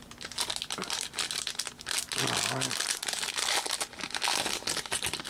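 Foil wrapper of a Prizm Draft Picks basketball card pack crinkling and tearing as it is ripped open by hand, a dense run of rapid crackles starting about half a second in.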